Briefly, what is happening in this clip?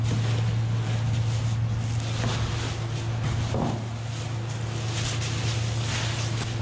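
Plastic masking sheeting crinkling and rustling as it is pulled from its box and shaken open, over a steady low hum.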